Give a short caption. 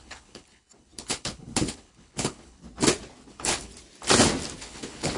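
A sawn plywood ceiling panel being pulled down by hand.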